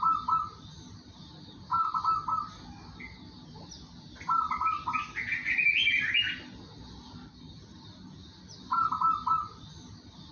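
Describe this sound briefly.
Zebra dove (perkutut) cooing.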